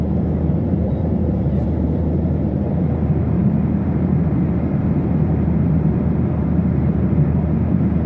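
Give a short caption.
Steady cabin noise inside a Boeing 737-800 airliner in flight: the constant rush of the CFM56 jet engines and airflow past the fuselage.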